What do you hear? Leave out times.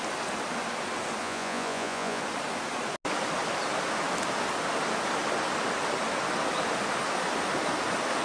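Shallow rocky stream running steadily over stones, an even rushing of water with a few brief dropouts at cuts.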